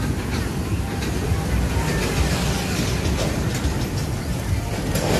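Steady low rumble of outdoor street background noise, with a few light clicks.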